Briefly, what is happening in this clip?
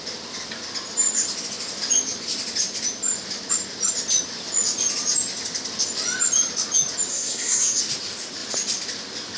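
A crowd of hummingbirds at nectar feeders: a continuous, dense chatter of short, high-pitched chips and squeaks over the buzz of many wings.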